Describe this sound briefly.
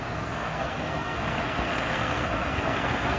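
Motor vehicle engine running with a steady low rumble, growing slowly louder.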